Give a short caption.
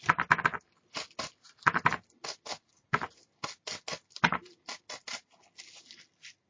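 Plastic bubble wrap crinkling and scraping in short, uneven bursts as it is pressed and rubbed by hand onto a paper tag to print paint texture.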